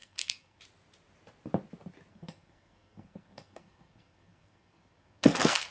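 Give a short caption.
Small plastic clicks as the parts of a Beyblade X spinning top are handled and snapped together.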